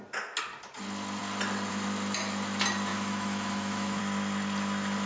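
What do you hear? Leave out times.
E61-group home espresso machine pulling a shot.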